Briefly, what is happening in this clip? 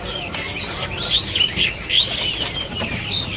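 Many caged songbirds chirping and calling over one another, a busy chorus of short, high chirps and whistles.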